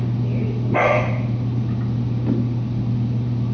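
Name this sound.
dog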